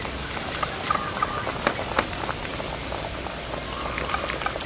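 Hot pumpkin and beef-bone soup broth, a dense patter of small pops, drips and ticks over a steady hiss.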